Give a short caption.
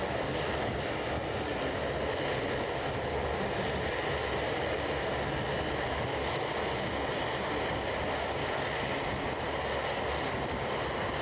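Four Allison T56 turboprop engines of a C-130H Hercules running on the runway with their propellers turning.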